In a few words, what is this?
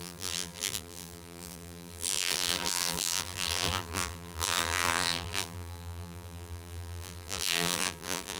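paper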